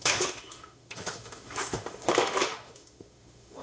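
Kitchen utensils clattering and rattling as someone rummages through them to find a measuring spoon, in several short bursts, loudest about half a second in and again around two seconds in.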